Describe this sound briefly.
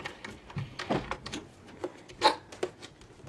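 Scattered clicks and light knocks of hands working around a plastic cap in a Cadillac V8's engine bay.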